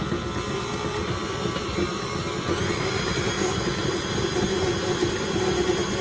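KitchenAid Artisan tilt-head stand mixer running steadily, its flat beater churning cake batter in a stainless steel bowl. The motor's pitch rises slightly about two and a half seconds in.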